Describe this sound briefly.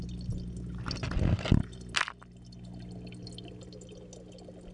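Aquarium pump humming steadily with bubbling and trickling water, heard through a GoPro's waterproof housing underwater in the tank.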